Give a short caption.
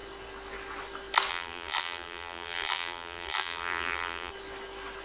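Computer mouse clicking.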